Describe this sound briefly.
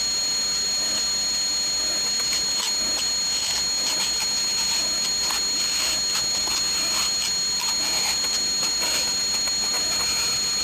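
Light, irregular clicks and short scrapes of a Tyson balsa stripper's blade cutting balsa ribs against an aluminum template, over a steady high-pitched whine of two tones.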